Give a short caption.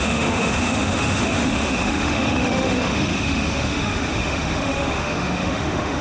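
Siemens Class 707 electric multiple unit running into a platform and slowing.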